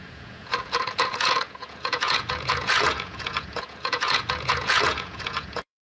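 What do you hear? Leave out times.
A house mouse squeaking in a run of short, high chirps.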